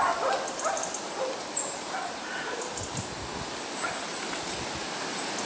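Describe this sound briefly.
Outdoor ambience.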